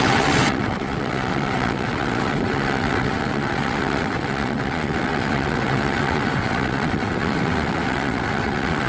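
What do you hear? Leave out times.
John Deere 7820's turbocharged six-cylinder diesel engine running steadily as the tractor moves about.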